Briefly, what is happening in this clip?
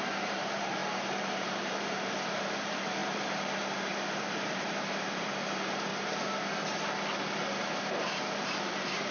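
Steady background hum with a constant low drone and hiss, as of room ventilation or electrical equipment. Over it, a palette knife working thick oil paint on a stretched canvas gives three short clicks.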